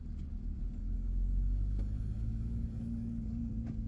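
In-cab drone of a VW T25 camper van on the move, its swapped-in TDI diesel engine running under road rumble. It grows louder about a second in, and a steady engine note holds through the second half.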